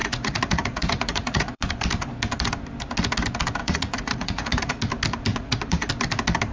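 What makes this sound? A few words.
keyboard typing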